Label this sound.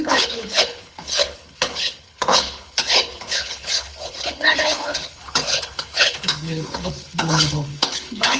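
spatula stirring pan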